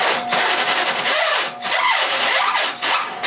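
A Milwaukee 1-3/8 inch cobalt hole saw grinding into quarter-inch steel plate, turned by a 1/3 horsepower Harbor Freight benchtop drill press. It makes a rough, rasping scrape that swells and eases about twice a second as the teeth bite. The drill press is underpowered for the cut.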